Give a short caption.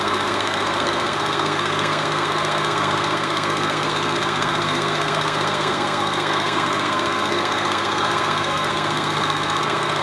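Home-movie film projector running: a loud, steady mechanical whir and hum that does not change.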